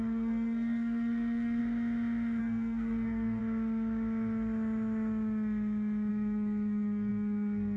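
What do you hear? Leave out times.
Radio-controlled model airplane's motor and propeller running at steady flying throttle, heard from on board as a loud, even drone.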